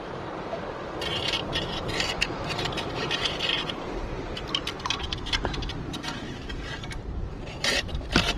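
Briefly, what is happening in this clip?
Wind rumbling on the microphone.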